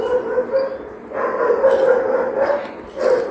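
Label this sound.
child voice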